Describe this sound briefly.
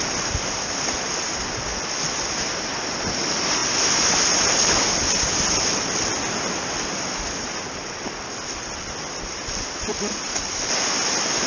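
Grade 3 whitewater rapids rushing around a kayak, with water splashing onto the bow-mounted camera.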